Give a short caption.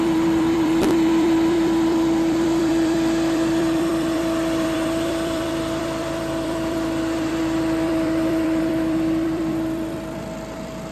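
Billy Goat P2000 stand-on leaf blower running steadily as it blows leaves: a constant engine-and-fan drone with a strong steady tone over the rush of air from the blower.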